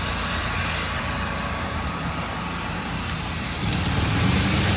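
A steady low engine hum that grows louder near the end.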